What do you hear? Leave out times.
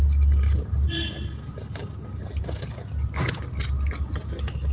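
A cat chewing and tearing at scraps of meat: an irregular run of short wet clicks and crunches.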